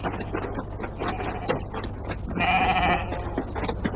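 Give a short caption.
A flock of sheep bleating.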